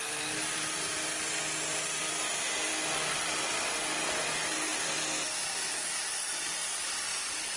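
Electric power tool running steadily: a dense high hiss over a low motor hum that holds its pitch.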